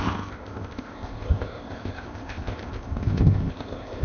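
Horses cantering on a sand arena: muffled hoofbeats in an uneven rhythm, loudest about three seconds in as a horse passes close by.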